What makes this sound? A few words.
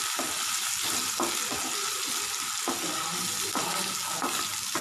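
frying onions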